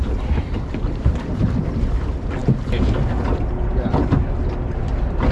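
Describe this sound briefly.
Wind rumbling on the microphone and choppy water lapping at a small fishing boat's hull, with a few light knocks.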